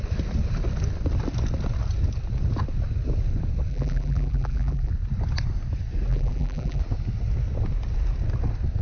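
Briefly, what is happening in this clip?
Wind buffeting the microphone of a mountain bike's on-board camera during a fast descent on a dirt trail, a heavy steady rumble. Scattered clicks and rattles from the bike and tyres jolting over rocks and ruts.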